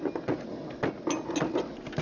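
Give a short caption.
Kitchen knife work: a knife blade scraped against another blade to sharpen it, and a knife chopping fresh chillies on a cutting board.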